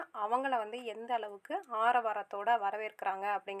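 Speech only: one voice narrating steadily, with no other sound heard.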